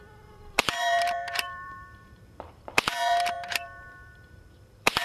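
Henry H001 .22LR lever-action rifle fired three times, about two seconds apart, each shot followed by a steel target ringing out and fading over about a second.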